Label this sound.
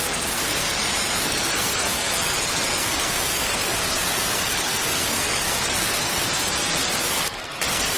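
radio static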